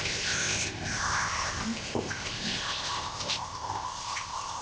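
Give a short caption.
Work sounds on fresh concrete: hand tools scraping and rubbing, with a few faint clicks.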